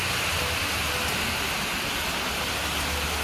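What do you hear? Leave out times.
Heavy rain falling steadily, a dense, even hiss with no let-up.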